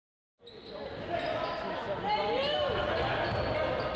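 Indoor basketball game: spectators talking and a basketball bouncing on the court, echoing in a large gym. It fades in from silence about half a second in.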